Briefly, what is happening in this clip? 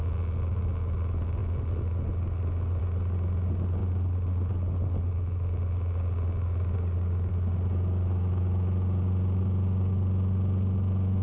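Kawasaki KLR650's single-cylinder engine running steadily at road speed, with a rush of wind and road noise.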